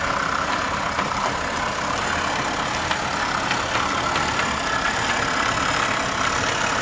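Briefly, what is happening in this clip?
O scale model steam locomotive, a scratch-built Burlington T2 Mallet, running along the track under power: a steady whirring of its motor and gearing with the wheels rolling on the rails and a few faint clicks.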